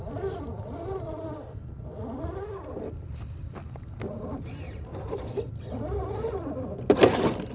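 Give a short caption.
Electric motor and gear whine of a 1/10-scale RC rock crawler, rising and falling in pitch with each burst of throttle as it climbs a rock face.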